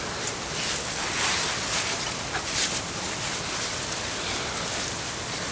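Steady outdoor background noise with a few faint rustles, about one and a half and three seconds in.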